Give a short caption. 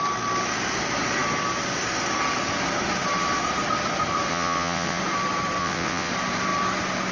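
Bulldozer's diesel engine running steadily as it trims coal in a ship's hold.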